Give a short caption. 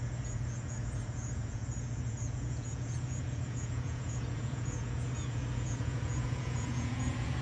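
Steady low hum of a car running and driving, engine and road noise.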